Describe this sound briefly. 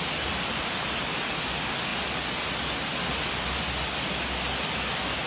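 Steady rush of shallow river water flowing past, an even hiss with a low rumble beneath.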